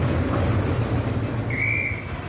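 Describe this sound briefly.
Train running with a steady low rumble and wheel clatter on the rails.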